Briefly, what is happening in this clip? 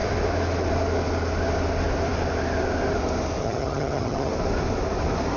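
Motorcycle engine running steadily at a slow, easy pace, heard from the rider's seat along with road and wind noise.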